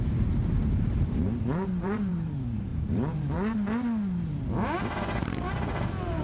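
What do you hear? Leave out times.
Motorcycles riding in a group through traffic: engines revving up and dropping back in pitch several times, over a steady engine and wind rumble at a helmet-mounted camera.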